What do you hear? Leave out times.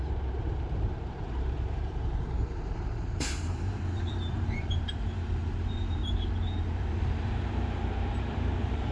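Heavy diesel engines of Caterpillar crawler excavators and a dump truck running with a steady low drone.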